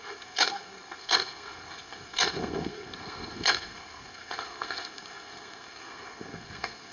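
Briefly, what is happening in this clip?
Paintball markers firing single shots at an irregular pace, each a sharp pop.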